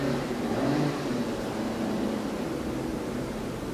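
Steady low background hum of room noise, with faint wavering low tones and no distinct events.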